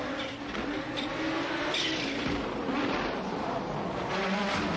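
Audi quattro rally car's engine at full throttle on a gravel stage, its pitch rising and falling as it revs and changes gear.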